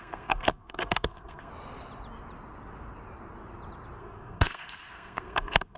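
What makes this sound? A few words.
rifle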